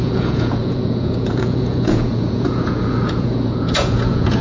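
Two sharp clicks about two seconds apart, with a few fainter ticks, over a steady low hum.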